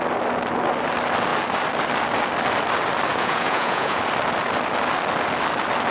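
Steady wind noise buffeting the microphone on a small boat under way across choppy water, with the faint steady hum of its Yamaha 9.9 two-stroke outboard running underneath.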